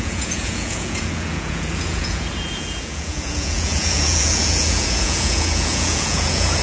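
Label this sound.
bus engine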